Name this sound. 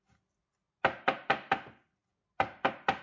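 piping bag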